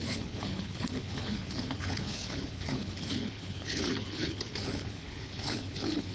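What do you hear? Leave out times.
Milk squirting by hand from a cow's teats into a steel pail, a quick irregular patter of spurts.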